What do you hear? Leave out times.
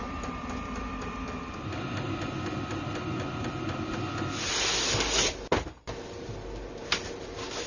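VEVOR 8 kW diesel air heater running.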